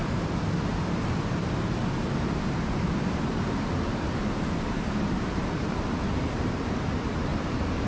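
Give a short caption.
Whitewater mountain river rushing steadily over rocks.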